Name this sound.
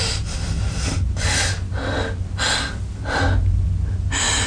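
breathing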